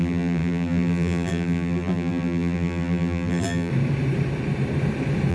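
Excavator diesel engine idling steadily, with three sharp metallic clinks, the last the loudest, as a steel bar knocks at the bucket linkage pin while the bucket is being detached.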